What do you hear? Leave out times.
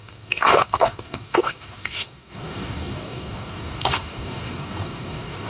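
Close-up handling noise of baiting a fishing hook with a live cricket.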